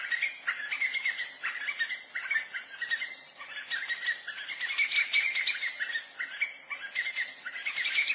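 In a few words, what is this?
nunbird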